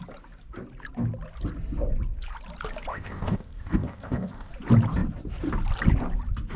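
Small boat on the water: irregular knocks and splashes against the hull over a low rumble of wind on the microphone.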